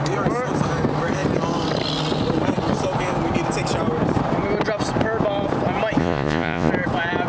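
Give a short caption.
Voices talking and laughing inside a moving car, loud and continuous over the cabin's road noise.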